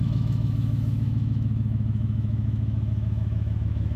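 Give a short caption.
Whipple-supercharged 5.0 Coyote V8 of a Ford F-150 idling steadily.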